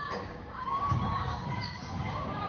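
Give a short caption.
A basketball bouncing on a hardwood gym floor in a large, echoing gym, with players' and spectators' voices around it.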